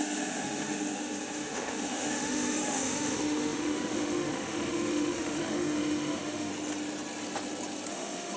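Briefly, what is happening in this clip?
Hoover Nextra HNF6127 washing machine filling with water.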